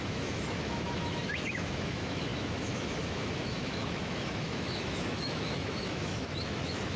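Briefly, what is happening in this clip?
Waterfall and rapids rushing steadily, with small birds chirping faintly now and then over the water.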